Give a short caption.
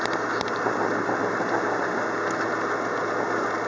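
Steady rain in a thunderstorm: a dense, even hiss with a faint low hum beneath it and a few sharp drip taps.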